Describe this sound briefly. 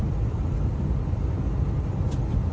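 Steady low rumble of a semi-truck cruising at highway speed, engine and tyre noise heard from inside the cab, with a few faint ticks.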